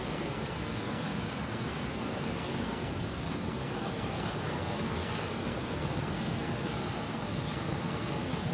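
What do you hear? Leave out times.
An automatic spray-painting line for cabinet doors running: a steady mechanical rumble with a constant airy hiss, unchanging throughout.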